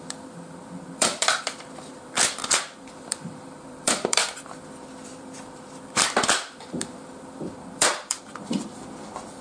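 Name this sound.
airsoft pistol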